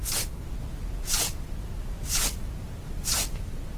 A salt shaker
Shaker, Salt